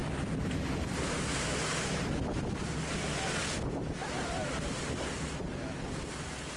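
Wind blowing on the microphone and water rushing along the hull of a fishing boat under way, with the boat's engine humming low underneath; the rush swells louder about a second in.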